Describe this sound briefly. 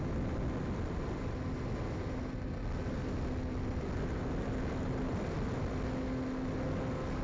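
Onboard sound of an RC airplane in flight: its motor and propeller running at a steady pitch, under heavy wind rush on the onboard camera's microphone.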